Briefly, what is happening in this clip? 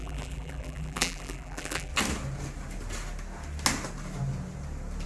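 Cardboard shipping box being torn open by hand.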